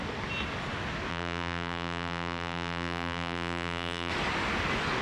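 Steady rumble of vehicle noise, with two brief faint high tones, one about half a second in and one about four seconds in.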